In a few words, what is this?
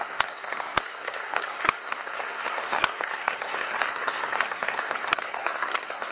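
applause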